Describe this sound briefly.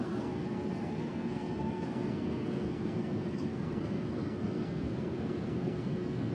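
Daejeon Metro Line 1 subway train heard from inside the car as it pulls away and runs through a tunnel.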